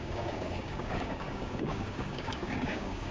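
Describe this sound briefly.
Mountain bike riding down rock slabs: tyres rumbling over the rock, with the bike clattering and knocking over the bumps and several harder jolts along the way.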